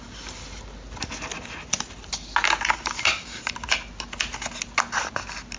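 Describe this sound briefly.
An Olympus Trip AF 50 compact 35mm film camera is handled while film is loaded: a run of sharp plastic clicks and snaps from the back door and controls.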